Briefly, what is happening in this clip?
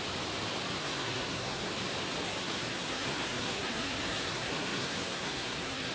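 Shallow creek water rushing steadily over rocks and a small waterfall, an even, unbroken roar.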